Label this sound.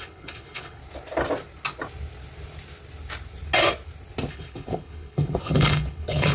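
cooking pot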